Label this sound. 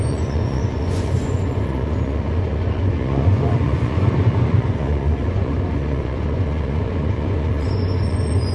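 bus engine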